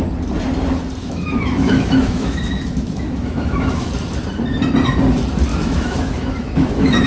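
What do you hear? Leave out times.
JR 105 series electric multiple unit accelerating, heard from inside the carriage: a steady hum of the traction motors and running gear over a low rumble, with the wheels knocking over rail joints several times.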